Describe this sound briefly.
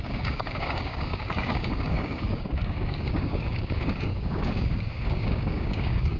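Wind buffeting the microphone of a camera on a mountain bike descending a dirt and rock trail, over constant tyre noise and the frequent rattling and knocking of the bike over rough ground.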